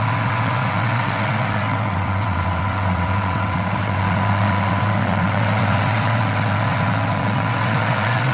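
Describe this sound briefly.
Big diesel engine of heavy earthmoving machinery running steadily.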